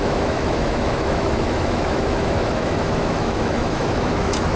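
Steady rushing noise of air and engines on the flight deck of a Boeing 737-800 in its climb, with a faint steady hum beneath it and a couple of faint ticks near the end.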